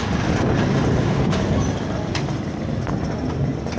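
Motor scooter riding past close by, its small engine running, loudest about a second in and fading as it moves away. A few sharp clicks are heard through it.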